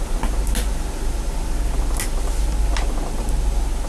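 Craft knife cutting a paper part free from a paper-craft sheet on a cutting mat: a few faint, sharp clicks at irregular intervals, over a low steady hum.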